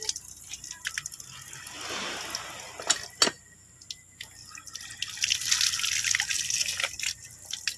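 Water dripping and splashing onto a plastic tub of freshly caught fish and the wet ground, in scattered drops with two sharp clicks about three seconds in.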